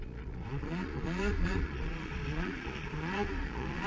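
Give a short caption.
Snowmobile engine revving up and down over and over.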